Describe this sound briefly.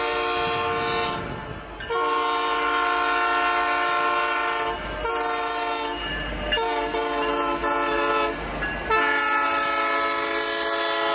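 CPTM Series 8500 electric multiple unit (CAF-built) moving at a station platform: a steady rumble with a faint high whine.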